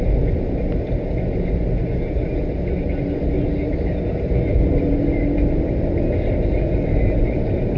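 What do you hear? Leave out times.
Steady road and engine noise heard from inside a moving car's cabin, mostly low-pitched, with a faint engine hum coming and going.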